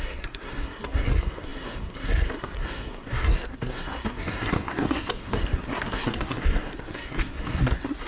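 Mountain bike riding over a rocky trail, heard from a helmet-mounted camera: tyres rolling and knocking over rock and the bike rattling, in irregular clicks and thumps over a constant low rumble.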